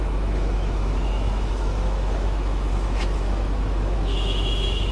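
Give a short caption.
Steady, loud outdoor background noise.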